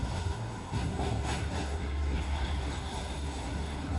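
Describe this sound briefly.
Modern city tram passing close by.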